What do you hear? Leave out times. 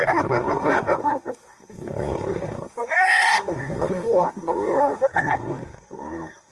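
Spotted hyenas calling excitedly, with several steep rising calls, over the growls of lionesses fighting over a warthog carcass.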